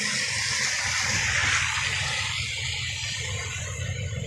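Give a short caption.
Road traffic on a wet road: cars and motorbikes passing, their tyres hissing through the water.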